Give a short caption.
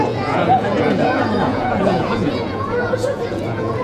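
Street crowd chattering and calling out, many voices overlapping.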